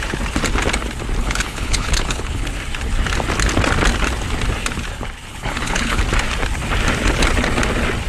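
Mountain bike riding down a dirt singletrack: knobby tyres crunching over packed dirt and dry leaves, with a steady run of sharp rattling clicks from the bike over the rough ground.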